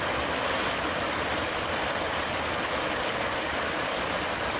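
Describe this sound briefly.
Steady rushing of flowing stream water, an even noise with no breaks, with a steady high-pitched hiss riding on top.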